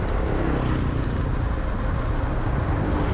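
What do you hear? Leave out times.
Road traffic passing on a highway, heard over heavy wind rumble on the action-camera microphone of a moving bicycle.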